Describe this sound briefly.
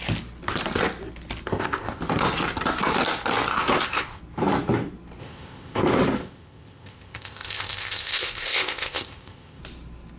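Trading card packs being torn open by hand: wrappers tearing and crinkling in irregular crackles, with clicks and rustles of the cardboard box and cards being handled.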